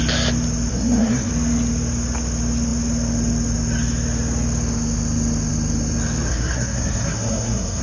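A light single-engine propeller plane, a 1973 Cessna 177B Cardinal, drones steadily overhead, with crickets chirping in a constant high trill.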